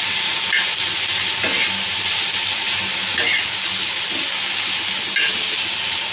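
Sliced bitter gourd and potato frying with a steady sizzle on a flat pan while a metal spatula stirs and turns them, the spatula clicking and scraping against the pan a few times. The sound drops out briefly near the end.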